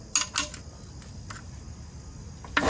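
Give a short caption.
Scattered metallic clicks and clinks of a wrench working the drain plug on a 2002 Ford Focus's oil pan as it is loosened.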